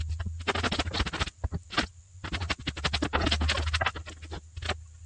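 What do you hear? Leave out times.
Wooden boards being handled on a plywood workbench: bursts of rustling and scraping.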